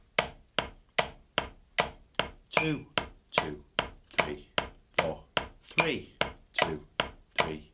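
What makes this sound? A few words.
practice pad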